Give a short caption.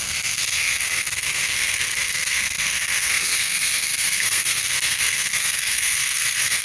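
Meat sizzling on a hot flat stone slab over a wood fire.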